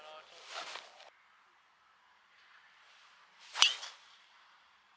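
Golf driver striking a ball off the tee: a quick swish of the swing and one sharp crack at contact, about three and a half seconds in.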